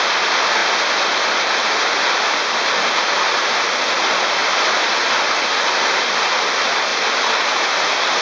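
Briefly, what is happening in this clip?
Canyon waterfall pouring down a rock face into a pool.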